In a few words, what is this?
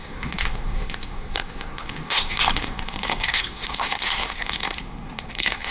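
card pack wrapper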